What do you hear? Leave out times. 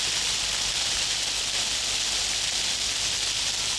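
Small artificial waterfall pouring off a rock feature into a pond, a steady splashing hiss.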